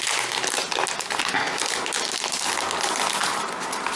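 Clear plastic packet crinkling as it is opened and its card contents pulled out: a rapid run of crackles, busiest in the first two seconds and thinning out toward the end.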